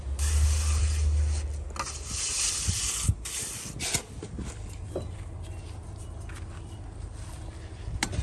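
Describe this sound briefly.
Repeated rubbing and scraping strokes.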